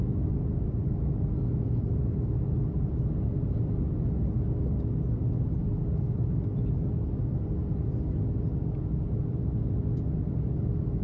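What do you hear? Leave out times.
Cabin noise of an Airbus A330-300 climbing out after takeoff, heard from a window seat over the wing: its Rolls-Royce Trent 700 turbofans at climb power and the airflow make a deep, steady rumble with a steady hum on top.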